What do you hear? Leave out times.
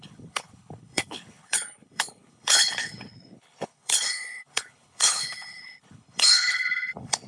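Splitting firewood with a short-handled sledge hammer and a cast-iron kindling splitter: sharp hammer blows on wood, many with a metallic ring, with wood cracking and split pieces dropping. A run of blows opens the clip.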